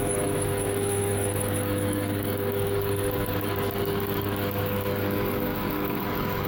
Berlin, Hamburger Bhf, exhibition - berlin, hamburger bhf, exhibition
Inside the right wing of the exhibition building on the first floor. The sound of the Ikeda exhibition db and visitors walking around - here the black room.
soundmap d - social ambiences, art places and topographic field recordings
7 February 2012, 15:31